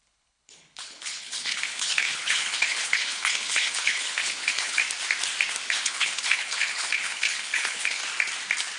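Audience applause breaking out about half a second in after a brief silence. One pair of hands close by claps steadily, about three times a second, above the rest.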